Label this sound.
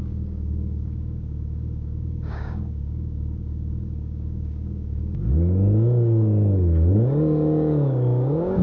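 motorcycle engine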